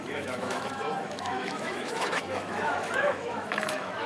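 Indistinct chatter of many diners, with a few sharp clicks near the end.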